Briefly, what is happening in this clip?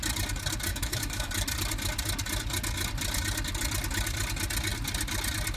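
Jacobs 300 hp seven-cylinder radial engine catching at the first start of the season and running at idle.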